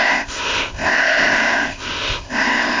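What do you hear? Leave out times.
Repeated breaths blown through the blowpipe into a Flemish bagpipe's bag to fill it.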